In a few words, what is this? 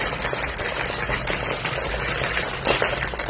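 cocktail shaker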